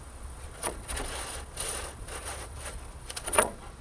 Srem, Andrew's house - wood pile
a pile of different wooden planks, boards, rungs, metal rods